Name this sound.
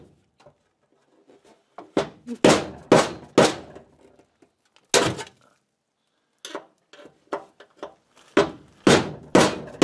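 hammer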